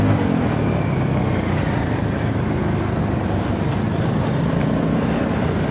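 Honda Forza 300 scooter riding in traffic: its single-cylinder engine note falls as the throttle eases off about half a second in, then mostly steady wind and road noise with a low engine hum underneath.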